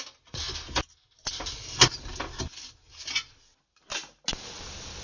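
Handling noise from a 3D-printed plastic print: a few sharp clicks and taps as it is taken off the metal printer bed and set down on a workbench, over a low hum. Several abrupt cuts to dead silence break it up.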